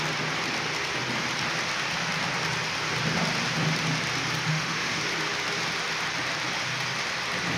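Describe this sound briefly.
H0-scale model freight train of VTG tank wagons rolling past on the layout track: a steady noise of small metal wheels running on the rails, with a low hum underneath.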